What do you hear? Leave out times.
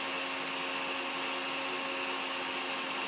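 Sayona countertop juicer-blender motor running steadily, blending egg, salt and lemon juice for homemade mayonnaise.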